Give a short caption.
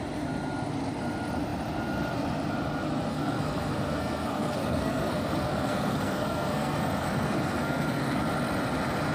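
Caterpillar crawler bulldozer's diesel engine running under load as it pushes sand through dredge slurry, over a steady rush of slurry water.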